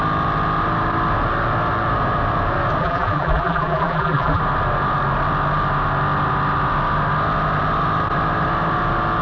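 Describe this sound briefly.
Sprint car V8 engines running hard at racing speed: a loud, unbroken drone whose pitches rise and fall slightly as the cars work around the track.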